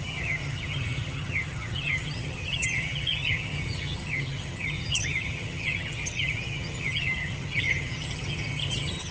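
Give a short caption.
Nature ambience of many birds chirping and calling in short, quick notes over a low steady rumble.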